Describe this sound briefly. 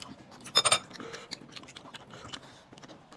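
Small clicks of eating at a table.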